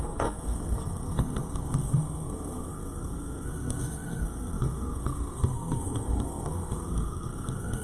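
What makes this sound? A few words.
siren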